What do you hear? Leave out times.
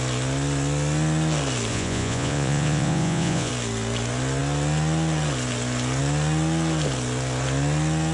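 Gas-powered stick edger running.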